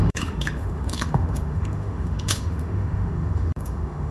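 Metal ladle serving beef stew into a glass bowl: faint wet slopping and squelching of broth and soft meat pieces, with a few small clicks.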